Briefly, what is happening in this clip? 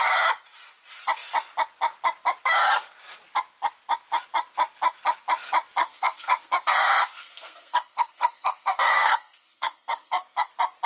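A hen cackling loudly and without pause.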